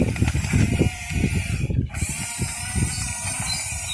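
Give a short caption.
Remote-control toy crawler bulldozer driving, its plastic tracks and gears clicking and rattling as it crawls over dry twigs.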